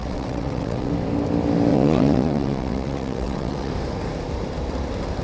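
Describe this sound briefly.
Motorcycle ride with steady engine running and road noise.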